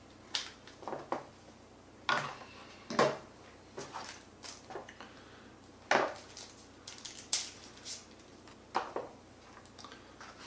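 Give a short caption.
Irregular clicks, taps and knocks of hard plastic drone parts being handled on a tabletop: the Mavic Mini's batteries, cable and charging hub being fitted together and moved.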